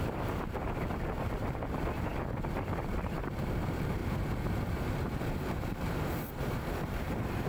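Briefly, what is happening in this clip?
Wind rushing and buffeting over the microphone on a moving motorcycle, a loud, steady rumble with road and engine noise mixed in.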